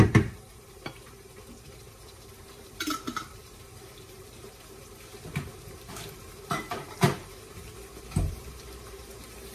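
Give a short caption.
Minced-meat and tomato sauce sizzling in a frying pan with a steady hiss as it is stirred with a wooden spatula.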